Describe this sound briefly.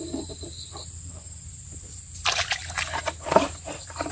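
Water sloshing and splashing as bare legs and hands move through a shallow muddy pool, in scattered irregular strokes.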